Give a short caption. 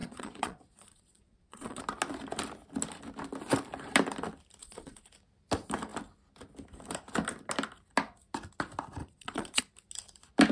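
Hands unpacking plastic tubs and glitter tubes from a cardboard box.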